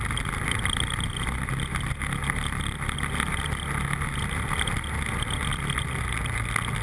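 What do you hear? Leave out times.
Off-road vehicle's engine running steadily while riding along a snowy trail, picked up by a camera mounted on the vehicle.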